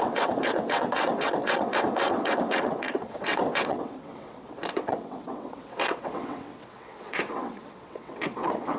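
A 13 mm ratcheting ring spanner clicking rapidly and evenly, about five clicks a second, as it runs down the top mounting nut of a rear shock absorber. The run of clicks stops about three and a half seconds in, and a few scattered metallic clicks and knocks follow.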